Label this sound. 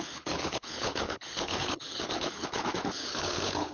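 cordless drill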